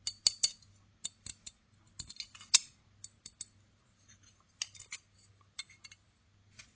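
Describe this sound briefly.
Scattered light clicks and taps from a hand handling a small metal bottle opener.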